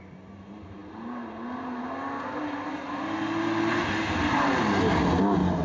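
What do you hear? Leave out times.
Rally car engine, apparently a BMW E36 3 Series, accelerating hard as it comes closer.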